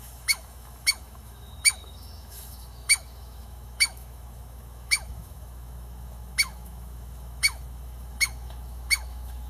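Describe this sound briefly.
Douglas squirrel barking.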